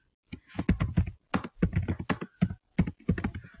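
Typing on a computer keyboard: a quick, irregular run of keystrokes that starts about half a second in.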